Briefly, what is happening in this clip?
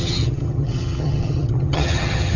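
Steady low hum inside a parked car.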